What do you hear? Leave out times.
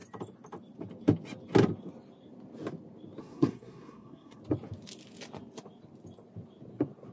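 Scattered knocks and clicks from handling and fitting a sliding wardrobe door panel on its rail.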